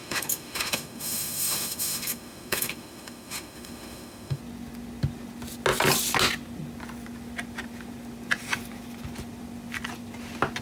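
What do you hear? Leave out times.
Light clicks, taps and rubbing of stamping tools on a table: an ink pad dabbed onto a clear stamp on an acrylic block and the block set down and pressed.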